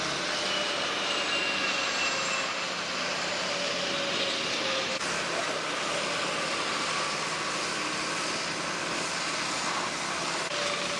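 Heavy diesel earthmoving equipment running steadily (dump trucks, an excavator, a loader and a crawler dozer) as gravel is loaded and moved. A brief rising whine comes near the end.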